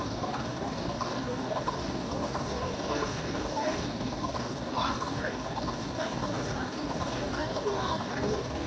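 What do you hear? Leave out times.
Leyland OPD2/1 double-decker bus's six-cylinder diesel engine idling steadily, with the indistinct chatter of people standing nearby over it.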